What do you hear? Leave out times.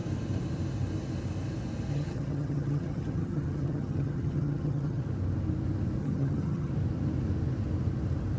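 Steady road and engine rumble heard from inside a moving car.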